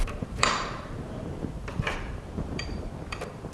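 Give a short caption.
Flat spanner on a wood router's collet nut as the nut is loosened to change the bit.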